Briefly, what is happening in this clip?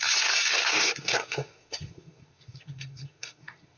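Card pack wrapper being torn open and crinkled, in two rustling stretches with a few sharp clicks between them.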